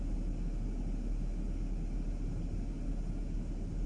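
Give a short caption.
A car on the move gives a steady low rumble of engine and tyre noise.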